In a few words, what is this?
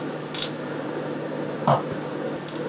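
cat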